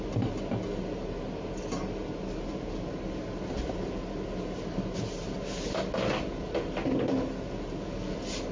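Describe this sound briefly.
Hard knocks and clatters of kitchenware against a countertop over a steady low room hum.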